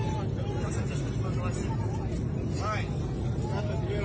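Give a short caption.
Loud steady rumble of an airliner cabin in flight.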